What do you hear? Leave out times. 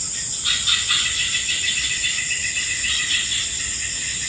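Steady, high-pitched chorus of insects chirring in several layers.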